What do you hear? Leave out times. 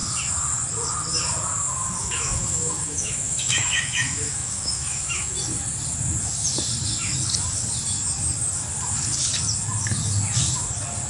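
Evening chorus of crickets and other insects: a steady high-pitched trilling.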